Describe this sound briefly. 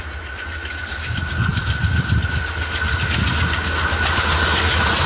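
Alco-design WDM-3 class diesel locomotive approaching at speed.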